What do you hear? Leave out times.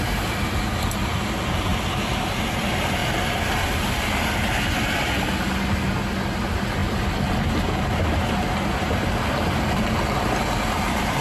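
Car driving at highway speed: steady tyre and road rumble with engine hum.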